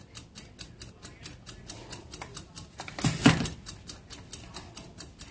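Steady, fast ticking of a small mechanism, about five ticks a second, with one short louder rustle about three and a half seconds in.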